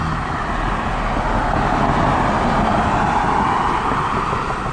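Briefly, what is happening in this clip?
Road traffic at an intersection.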